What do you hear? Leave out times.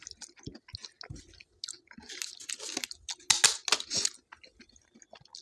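Close-miked chewing with repeated crunching of crisp food, coming in clusters of crunches separated by short pauses.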